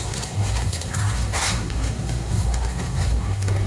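Scissors snipping through folded paper: a few faint snips with paper rustle, the clearest about one and a half seconds in, over a low steady hum.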